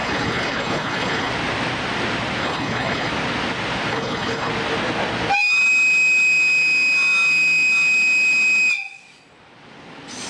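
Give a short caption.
Steady noise.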